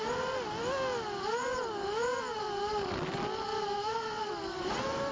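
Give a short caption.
ImmersionRC Vortex 285 racing quadcopter's motors and propellers whining in flight, heard close from its onboard camera. The pitch rises and falls constantly with the throttle.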